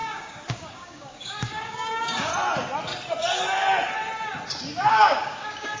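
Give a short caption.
A basketball being dribbled on a hardwood court, heard as repeated bounces, with players' voices calling out across a large hall. The whole is quiet.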